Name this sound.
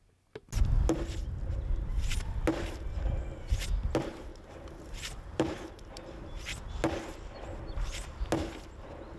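wood pounding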